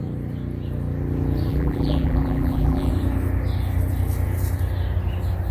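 A steady low mechanical hum, with short high bird chirps repeating through it.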